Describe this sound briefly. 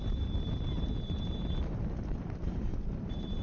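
Heavy wind buffeting the microphone over the low rumble of motorcycle engines and tyres moving at speed on a tarmac road.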